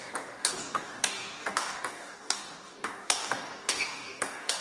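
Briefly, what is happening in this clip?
Table tennis rally: a celluloid ball clicking off rubber bats and the table in quick alternation, with a hall echo after each hit.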